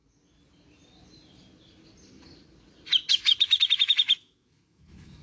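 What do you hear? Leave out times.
Grey-cheeked bulbul (cucak jenggot) singing in loud bursts of rapid chattering notes, about ten phrases with short pauses between them.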